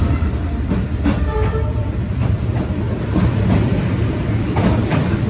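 Passenger train coaches rolling past at close range: a steady low rumble with irregular clacks of the wheels on the rails.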